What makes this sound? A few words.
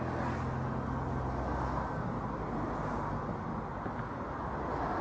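jet engine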